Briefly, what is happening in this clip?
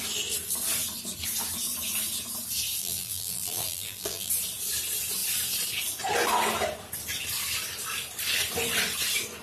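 Water scooped from a plastic basin with a hand dipper and poured over a cat, splashing onto a tiled floor in uneven pours.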